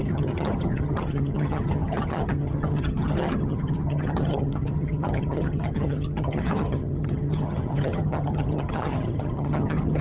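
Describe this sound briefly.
Small waves lapping and slapping irregularly against the hull of a small open boat, over a steady low rumble of wind on the microphone.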